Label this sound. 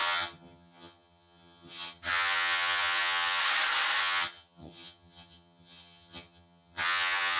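steam cleaner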